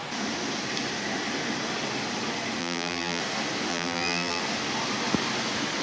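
Steady outdoor ambient hiss at a moderate level, with a few faint short chirps midway and a single click near the end.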